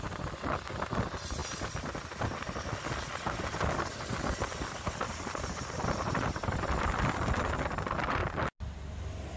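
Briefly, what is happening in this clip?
Cars of a loaded Norfolk Southern rail train rolling past, steel wheels rumbling and clattering steadily over the track.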